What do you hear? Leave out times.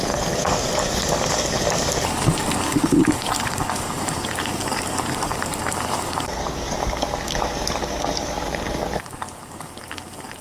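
Hot-pot broth bubbling at a simmer in a ceramic pot on a portable gas burner, a steady bubbling with scattered small pops and a few sharper taps.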